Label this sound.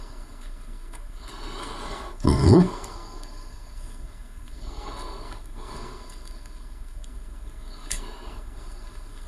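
breathing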